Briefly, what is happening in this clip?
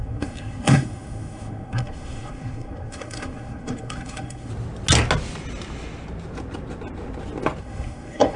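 Trading cards being handled: about half a dozen separate sharp taps and clicks.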